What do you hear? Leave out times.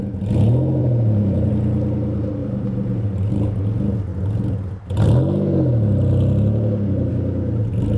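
Toyota V6 engine swapped into a mid-engine Toyota MR2, idling and blipped repeatedly: about six short revs, each rising and falling back to a steady idle. It is heard through the car's aftermarket exhaust.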